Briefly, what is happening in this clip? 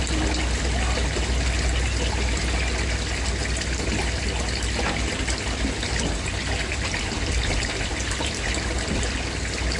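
Koi pond water trickling steadily, with a constant low hum underneath.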